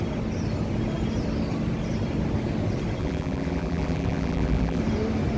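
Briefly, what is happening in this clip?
Road traffic: buses and cars running along a road, a steady engine rumble and tyre noise.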